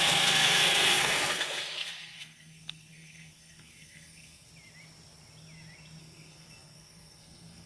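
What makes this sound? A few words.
outboard motor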